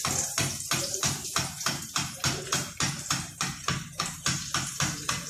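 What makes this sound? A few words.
frying oil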